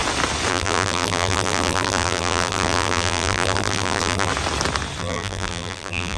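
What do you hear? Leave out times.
Rain pattering steadily on the tent fabric, a dense spread of tiny drop ticks.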